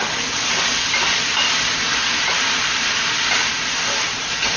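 Beef tibs with onion and tomato sizzling in a frying pan as a utensil stirs them, with a few light clicks of the utensil against the pan about once a second.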